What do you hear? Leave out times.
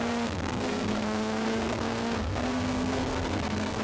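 Rally car engine heard from inside the cockpit at full stage pace, its pitch climbing and dropping back again and again as the car accelerates and changes gear, under a dense rush of road and wind noise. The recording is of poor quality.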